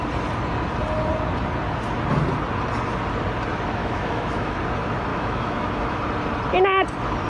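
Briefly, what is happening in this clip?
Steady hum of road traffic from a nearby street.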